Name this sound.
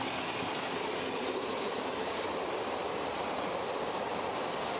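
steam train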